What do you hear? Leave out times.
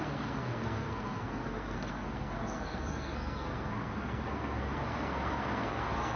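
Outdoor ambience.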